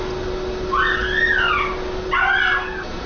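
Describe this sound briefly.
Small dog, a Shih Tzu, whining in short, high whines that rise and fall in pitch.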